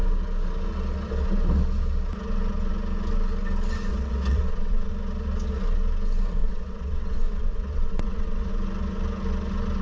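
HGV diesel engine running steadily at low revs while the extendable flatbed trailer is slid closed, with a few faint clicks and knocks.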